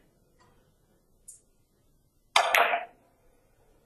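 Carom billiard balls striking during a three-cushion shot: a quick, loud cluster of sharp clicks about two and a half seconds in, after a few faint ticks.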